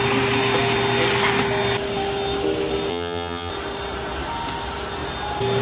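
Vacuum cleaner running steadily with a motor hum and airy hiss. It gets a little quieter about two seconds in and louder again near the end.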